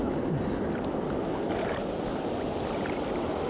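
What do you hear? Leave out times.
Fast river current rushing steadily over stones.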